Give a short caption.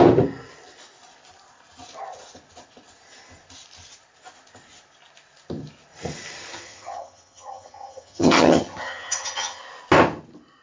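Metal tub drain being unscrewed with a wrench on a drain-removal tool.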